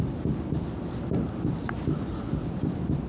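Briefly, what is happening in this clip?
Dry-erase marker writing on a whiteboard: a faint, irregular run of short taps and strokes as letters are written.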